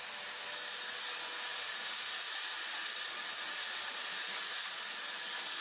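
Welding running in the background: a loud, steady sizzling hiss that comes in abruptly and holds.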